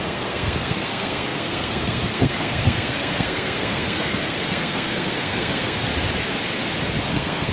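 Heavy wind blowing through palm trees and shrubs: a steady, loud rushing hiss, with gusts buffeting the microphone in a couple of low thumps about two and a half and three seconds in.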